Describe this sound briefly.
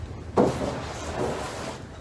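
Plastic spreader scraping and smearing body filler across a mixing board.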